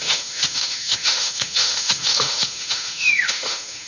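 Irregular clicks, knocks and scrapes of a wooden stick digging into the soil among sweet potato vines. A steady high-pitched whine sounds behind them.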